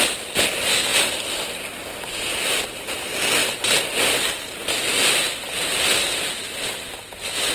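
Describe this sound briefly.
Nylon paraglider wing fabric rustling and crinkling in irregular bursts as it is pulled out of its bag and spread on the ground.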